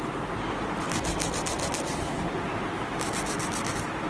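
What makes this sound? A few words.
mascara brush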